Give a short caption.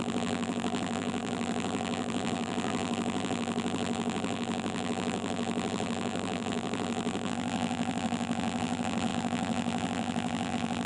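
Small stationary engine mounted on a wheeled cart, running steadily at constant speed.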